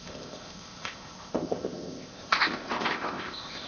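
A candlepin bowling ball hits the wooden pins about two and a half seconds in, with a brief clatter of pins, over a low steady electrical hum. Faint voices are heard just before it.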